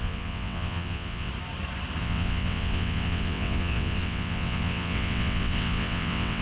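Insects trilling steadily in one unbroken high tone over a low, uneven rumble.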